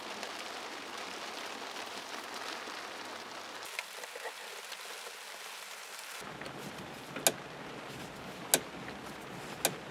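Hand-threading a 4 mm silver steel rod with a die in a tailstock die holder: faint hiss with three sharp metal clicks about a second apart in the second half.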